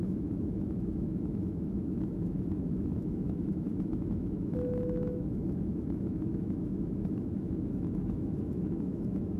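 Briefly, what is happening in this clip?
Steady drone of a Boeing jet airliner climbing after takeoff, its engines and rushing air heard inside the passenger cabin, deep and even throughout.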